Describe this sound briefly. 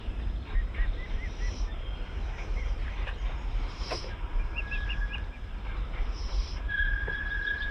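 Small birds chirping and trilling here and there over a steady low rumble.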